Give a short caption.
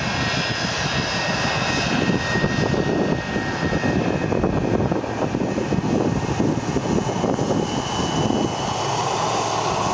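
McDonnell Douglas MD-88 airliner taxiing past at close range, its two rear-mounted Pratt & Whitney JT8D turbofans running at taxi power: a steady jet rumble with a high whine.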